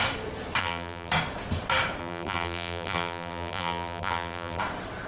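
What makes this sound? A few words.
bat and ball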